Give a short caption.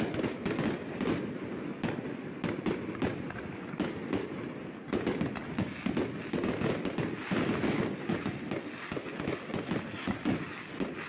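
Aerial fireworks display: a loud, rapid, unbroken barrage of shell bursts and crackle.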